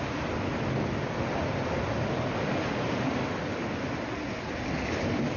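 Sea surf surging and washing over rocks into the mouth of a shoreline sea cave: a steady rushing, churning sound of breaking water.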